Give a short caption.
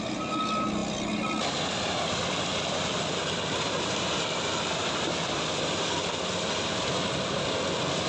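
Case IH sugarcane harvester running under load, cutting and chopping cane and sending it up the elevator into the haul trailer: a loud, steady machine noise with a strong hiss.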